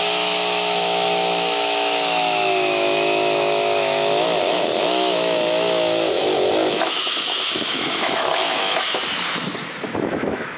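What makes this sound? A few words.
reciprocating saw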